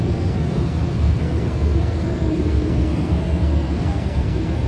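MTR Kwun Tong line C-Train heard from inside the car as it pulls out of a station: a steady low rumble of motors and wheels with a faint hum above it.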